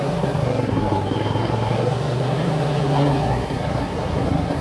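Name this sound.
motorcycle engine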